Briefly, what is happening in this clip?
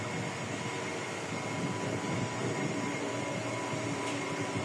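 Steady industrial drone of a large dust collector's machinery and airflow.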